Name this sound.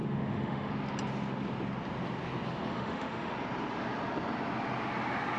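car engine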